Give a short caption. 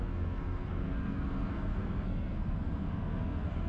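A GMC Sierra's 2.7-litre turbocharged four-cylinder pickup runs down the drag strip: a steady, loud, deep rumble of engine and road noise.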